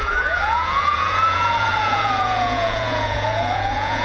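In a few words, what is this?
siren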